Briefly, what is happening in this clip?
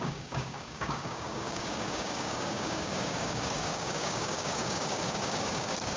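Heavy downpour in a thunderstorm.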